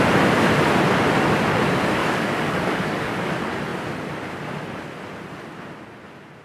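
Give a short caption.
Water rushing out of an open dam spillway gate and churning into the outlet channel.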